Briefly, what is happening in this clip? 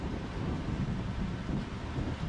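Heavy rain falling steadily.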